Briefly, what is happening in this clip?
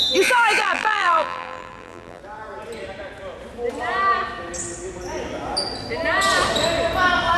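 A basketball bouncing on a hardwood gym court during play, with scattered shouts from players and coaches, all echoing in a large gymnasium.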